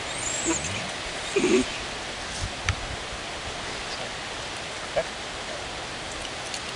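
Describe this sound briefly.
Steady outdoor background noise of wind in trees.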